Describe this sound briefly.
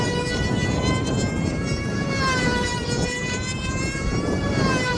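Small high-revving two-stroke glow engine of a control-line combat model plane circling on its lines.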